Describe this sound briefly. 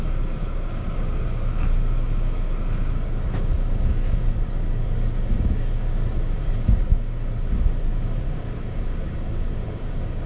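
Car engine idling and creeping forward, heard from inside the cabin as a steady low rumble, with a few brief knocks along the way.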